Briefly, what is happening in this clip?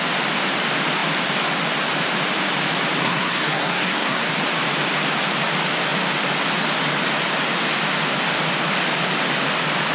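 Benton Falls, a tiered waterfall, rushing steadily down layered rock into a shallow pool, heard close to its base as a loud, even roar of falling water.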